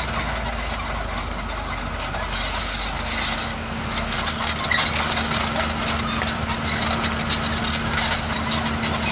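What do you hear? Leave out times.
Komatsu D31A crawler bulldozer's diesel engine running steadily under load, with a constant hum and the clatter of its steel tracks as it pushes soil.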